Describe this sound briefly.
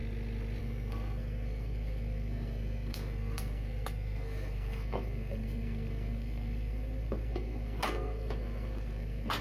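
Komatsu PC45 mini excavator's diesel engine running steadily under load, with a humming tone that comes and goes as the hydraulics work the boom and bucket.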